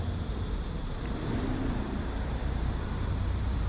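Steady outdoor street noise, mostly a deep low rumble with no distinct events.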